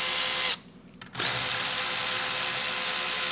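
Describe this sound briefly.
Cordless electric ratchet running bolts down into an automatic transmission housing, with a steady motor whine.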